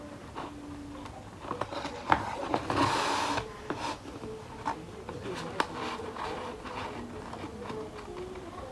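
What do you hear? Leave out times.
Sheet of paper being handled and folded on a tabletop: soft rustling, scraping and light taps.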